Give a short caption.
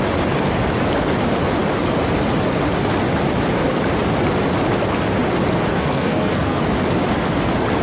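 Fast-flowing river water rushing in a steady, even wash.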